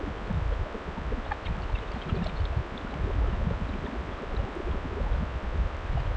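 Shallow river running over a stony bed: a steady rush and gurgle of flowing water, with a low, uneven rumble of wind on the microphone.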